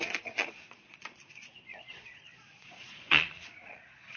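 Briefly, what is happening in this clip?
Handling knocks and bumps.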